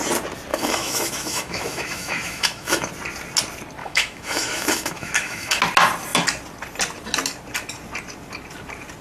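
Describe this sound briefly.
Close-miked eating: chewing mouthfuls of soft braised tofu with beef and rice, with scattered clicks and clinks of a spoon and chopsticks against bowls and the pot.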